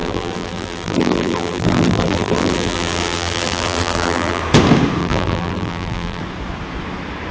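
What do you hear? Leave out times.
Aerial fireworks shells bursting: about seven sharp booms at uneven gaps, each trailing off in a long rolling echo.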